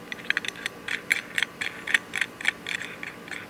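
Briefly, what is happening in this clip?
Light, irregular metallic clicks and ticks of a steel hydraulic fitting being turned and handled by hand in a bulkhead bracket.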